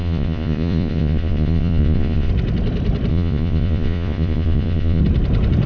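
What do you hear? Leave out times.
Wind buffeting the camera microphone on open water.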